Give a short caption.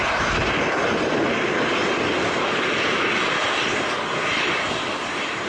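Jet airliner engines running as Airbus A320-family jets move along the runway, a steady rushing jet noise, with strong wind buffeting the microphone.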